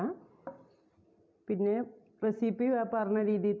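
A woman speaking, with one short click, like a dish being touched, about two-thirds of a second in.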